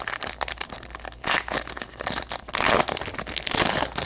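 Trading-card pack wrapper being torn open and crinkled by hand: a run of crackles and rips, loudest about one and a half seconds in and again around three seconds.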